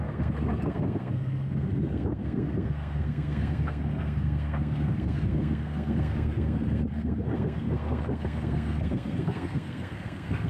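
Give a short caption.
A boat's engine runs with a steady low hum while wind buffets the microphone.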